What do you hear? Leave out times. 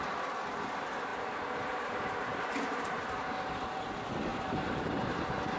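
Industrial cabbage-shredding machine and its conveyor running steadily: a constant whine from the electric worm-gear drive motors over a continuous mechanical rumble.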